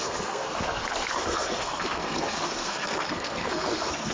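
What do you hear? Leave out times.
Steady rush and gurgle of flowing river water, with a few faint clicks.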